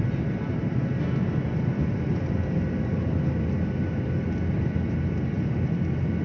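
Jet airliner's engines at takeoff thrust, heard from inside the cabin over the wing during the takeoff roll: a loud, steady low rumble with faint steady whining tones above it.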